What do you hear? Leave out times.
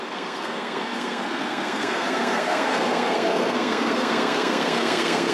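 A passing engine.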